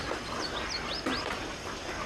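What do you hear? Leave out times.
Calls from a nesting colony of pelicans and storks.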